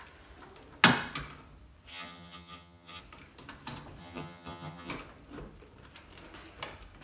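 The plastic control panel of an LG WD12020D washing machine knocking against the cabinet as it is fitted into place, with one sharp knock about half a second in, then light scattered taps and rustles of handling.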